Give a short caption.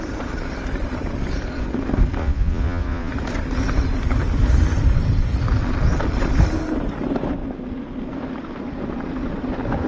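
A vehicle running steadily, its engine hum holding one pitch throughout, with rough rumbling noise that swells and fades several times.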